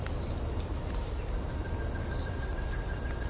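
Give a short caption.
Forest ambience of insects trilling steadily in high, thin tones.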